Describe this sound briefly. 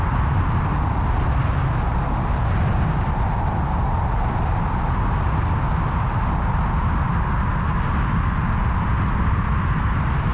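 Loud, steady rush of air over a wingsuit pilot's body-mounted camera in flight.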